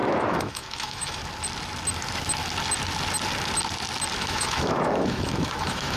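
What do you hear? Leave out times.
Bicycle tyres rolling over a gravel trail, a steady crunching noise scattered with small crackles of stones.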